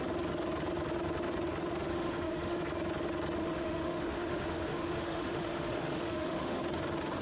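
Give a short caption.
Engine running steadily, a constant hum held at one pitch over a fast, even ticking.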